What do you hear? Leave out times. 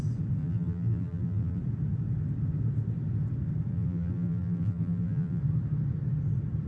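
Steady, loud low rumble of an airliner in flight, heard inside the cabin: engine and airflow noise that holds even throughout.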